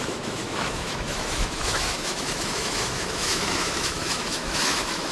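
Steady rushing noise of wind on the microphone and a flowing river, with a sharp click shortly before the end.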